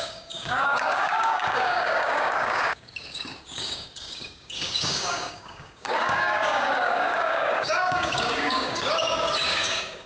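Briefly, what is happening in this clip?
Basketball game sounds in a large, echoing sports hall: the ball bouncing on the court amid players' movement. The sound level drops off abruptly several times, as the action cuts from one play to the next.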